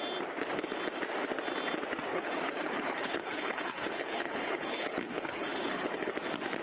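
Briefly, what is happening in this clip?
Fireworks display: an unbroken barrage of bangs and crackling from aerial shells bursting and rockets going up, dense and steady throughout.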